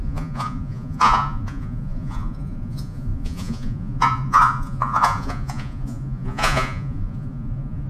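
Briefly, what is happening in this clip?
Hands handling and opening a cardboard box of trading cards: scattered knocks, taps and thunks of cardboard being moved and set down.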